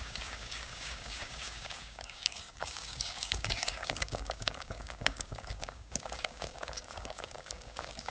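Silicone whisk beating butter and powdered sugar in a glass bowl: rapid, irregular tapping and scraping of the wires against the glass as the mixture is creamed until pale.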